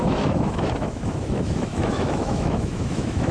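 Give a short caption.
Wind buffeting the camera microphone.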